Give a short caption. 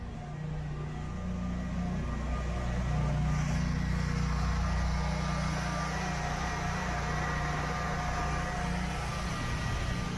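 Electric drive motor at the base of a Heights aluminium tower running steadily as it raises the tower, a continuous mechanical hum with a faint whine.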